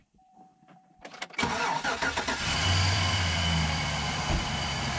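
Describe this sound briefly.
Car engine being started.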